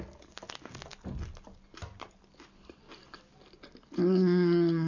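Biting into and chewing a soft burger bun with lettuce and chopped onion: small crunches and wet mouth clicks. Then, about four seconds in, a loud, steady hummed 'mmm' lasting about a second.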